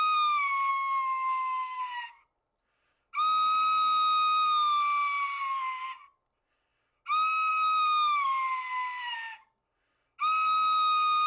Speech > Solo speech
TOONVox-Blue Snowball Microphone, CU Recorder, Imitation, Woman Scream Nicholas Judy TDC
A recorder imitating a woman screaming.
scream, recorder